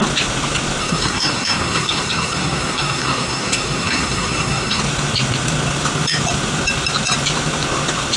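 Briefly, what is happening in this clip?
Metal fork clinking and scraping on a ceramic plate in irregular sharp clicks, with chewing in between, over a faint steady hum.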